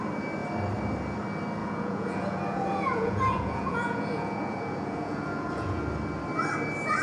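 Indistinct children's voices over a steady background hiss, with a few short rising calls near the end.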